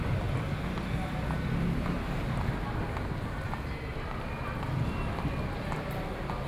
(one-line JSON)
{"title": "Shilin Station, Taipei - The plaza at night", "date": "2013-10-22 18:29:00", "description": "Go out to the plaza from the station, Traffic Noise, Above the train tracks running through, The crowd, Binaural recordings, Sony PCM D50 + Soundman OKM II", "latitude": "25.09", "longitude": "121.53", "altitude": "13", "timezone": "Asia/Taipei"}